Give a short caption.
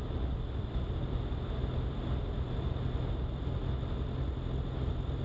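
Steady low rumble of a vehicle driving at road speed.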